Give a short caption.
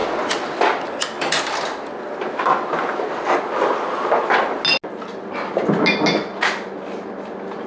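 Scattered light knocks, clicks and clinks of dishes and other household objects being handled in a small room, a dozen or so short separate sounds spread through.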